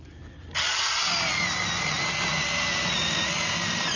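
Cordless 8-inch ZEEKSAW mini chainsaw starting up suddenly less than a second in and cutting through an oak log. It runs steadily without slowing in the wood.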